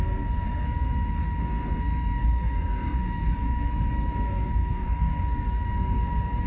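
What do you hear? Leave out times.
Passenger-cabin noise of an airliner climbing after takeoff: a loud, steady low roar of engines and airflow with a constant high whine running through it.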